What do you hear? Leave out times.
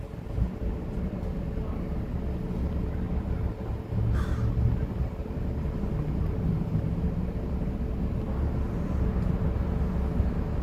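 A crow cawing.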